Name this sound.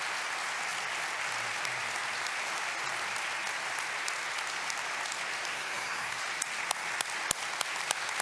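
applause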